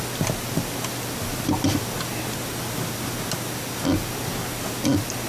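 A few faint clicks and ticks while soldering a rail joiner on N scale track. Three of them are a little louder than the rest, spaced a second or two apart. A low steady hum runs underneath.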